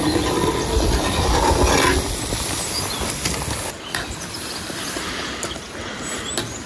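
Water with beef offal boiling hard in a cast-iron cauldron: a soft, steady bubbling with a few faint clicks, and a brief louder swell of noise about one and a half seconds in.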